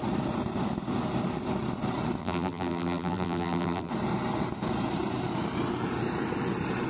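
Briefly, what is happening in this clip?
Small petrol engine of portable rail-welding equipment running steadily on the track.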